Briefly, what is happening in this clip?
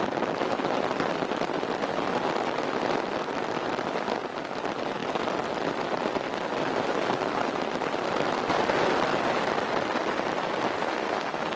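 Heavy rain pouring down, a dense steady hiss that swells louder a couple of times.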